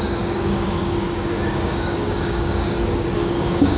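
A steady hum holding one low tone over faint, even room noise, with a brief faint sound just before the end.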